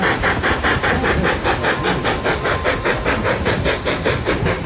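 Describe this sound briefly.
Steam locomotive chuffing in a fast, steady rhythm with hissing steam, heard from a passenger car in the train it is pulling.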